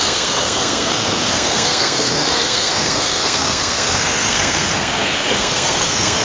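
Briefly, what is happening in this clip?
Kränzle 1322 pressure washer spraying a steady hissing jet of water onto a car body as the shampoo is rinsed off.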